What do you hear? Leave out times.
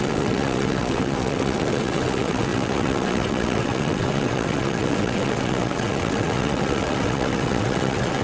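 Cabin noise of a Cessna T303 Crusader's twin piston engines and propellers with rushing airflow, a steady loud drone with a low hum as the aircraft rolls out along the runway after landing.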